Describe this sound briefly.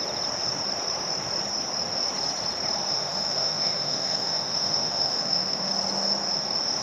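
A steady chorus of autumn crickets, a continuous high-pitched trilling that never breaks, over soft background noise.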